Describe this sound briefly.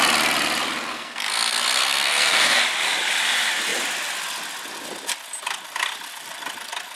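MTZ-82 tractor's four-cylinder diesel engine running steadily as the tractor drives toward the listener.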